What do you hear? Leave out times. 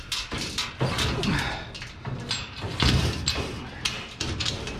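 Irregular knocks, scrapes and thuds as a heavy salvaged item is shoved and wrestled into a vehicle. A man's straining, voice-like grunts are mixed in.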